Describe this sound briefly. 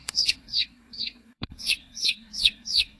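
Baby chick peeping.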